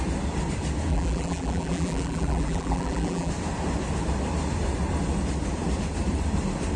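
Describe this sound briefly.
Freight train of open-top box wagons rolling past at speed: a loud, steady rumble and clatter of steel wheels on the rails.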